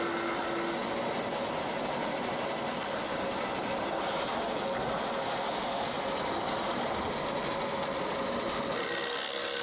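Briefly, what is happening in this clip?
A spindle-mounted cutter bit machining mahogany wood, a steady loud cutting noise of the bit chewing through the wood with the motor running. Its tone shifts a few times as the cut moves along the piece.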